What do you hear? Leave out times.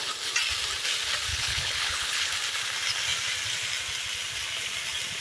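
Mixed vegetables frying in oil in a wok, a steady soft sizzle.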